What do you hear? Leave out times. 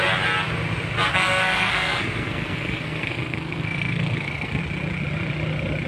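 Traffic in a jam: steady low engine rumble from idling trucks, cars and motorcycles.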